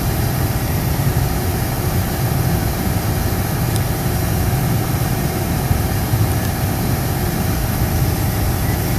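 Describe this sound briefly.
Steady low drone of HVAC machinery running in a mechanical room, with a couple of faint clicks from hand tools.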